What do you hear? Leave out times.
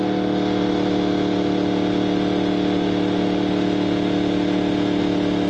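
2015 Yamaha R1M's crossplane-crank inline-four (CP4) engine running steadily through an Akrapovic exhaust.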